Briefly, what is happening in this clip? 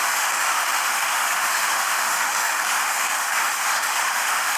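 A large theatre audience applauding steadily.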